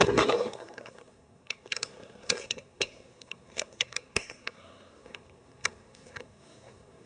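Handling noise from a portable steel-cutting bandsaw as its handle's Allen bolts are undone and the handle is moved: a louder knock and rustle just after the start, then scattered short sharp clicks and ticks of the key and metal parts.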